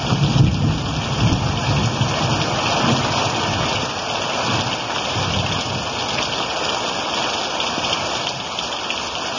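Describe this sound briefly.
Heavy rain falling steadily.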